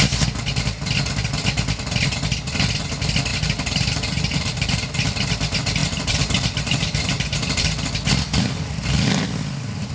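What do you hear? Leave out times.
First-generation Chevrolet Camaro's engine running, heard from close behind its exhaust.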